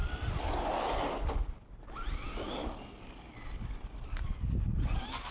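Radio-controlled car's electric motor whining, rising in pitch several times as it speeds up, over a low rumbling noise.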